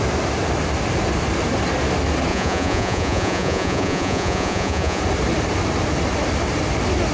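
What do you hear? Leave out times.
Trevi Fountain's water cascading over its rocks into the basin, a steady rushing, with the indistinct chatter of a crowd underneath.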